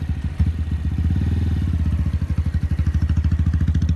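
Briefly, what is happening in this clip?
Honda Grom's 125 cc single-cylinder four-stroke engine running close by at idle, its exhaust pulses steady and even.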